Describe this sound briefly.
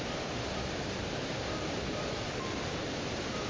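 Mountain stream rushing over rocks, a steady, even wash of water noise.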